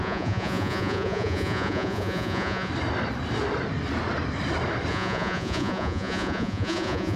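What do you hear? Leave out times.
Container freight train led by NR class diesel-electric locomotives approaching and passing.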